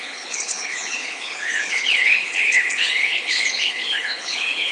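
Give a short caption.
Several songbirds singing and chirping over a faint steady hiss of forest ambience.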